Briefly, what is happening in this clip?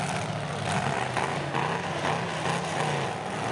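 Several demolition-derby pickup trucks' engines revving hard and repeatedly through open exhaust stacks sticking up from their hoods, the pitch rising and falling as they push against each other and spin their tyres. A few sharp knocks of impact come through.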